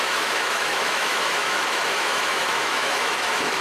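Steady, even hiss of room tone, with no distinct event.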